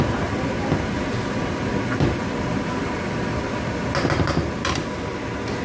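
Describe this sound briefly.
Spatula clacking and scraping against a nonstick wok as stir-fried rice noodles are tossed, over a steady background hiss. Scattered single clicks.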